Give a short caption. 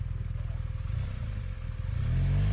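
Off-road motorcycle engine running as it climbs a dirt trail, heard from on the bike.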